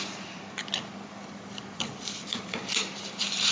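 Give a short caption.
Steel spanner working the Whitworth nut on the swivel of a Colchester lathe's compound slide: irregular metallic clicks, clinks and short scraping rubs as the slide's angle is set.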